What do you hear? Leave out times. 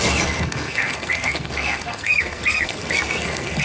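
A flock of goslings peeping, with adult domestic geese among them.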